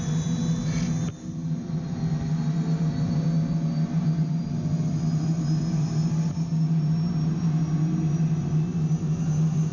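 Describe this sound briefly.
Bell 206 JetRanger III's Allison 250-C20 turboshaft engine starting, heard from inside the cockpit. A rising starter whine spools up.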